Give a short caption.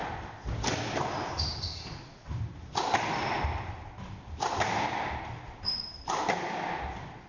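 Squash rally.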